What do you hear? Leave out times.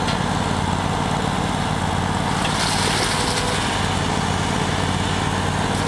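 Engines running steadily: the Dingo K9-3 mini skid steer loader beside the hydraulic concrete mixer, which is driven off a Ford 550 backhoe while concrete pours into the loader's bucket.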